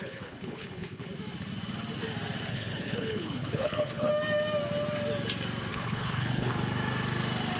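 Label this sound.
engine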